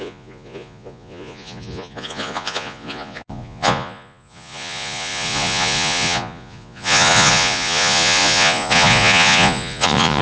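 Power drill running in three bursts, about four seconds in, then twice more near the end, its motor pitch sweeping as it spins up and bites, while the hood hinge is fastened.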